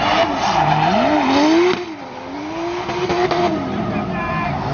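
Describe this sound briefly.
Drift cars' engines revving up and down over and over as the cars slide, with tyres squealing.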